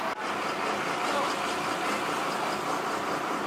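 A motor vehicle engine running steadily, with faint voices in the background.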